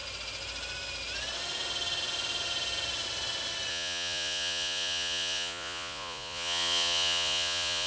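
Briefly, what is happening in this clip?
Handheld rotary tool grinding and cleaning the sole of a horse's hoof.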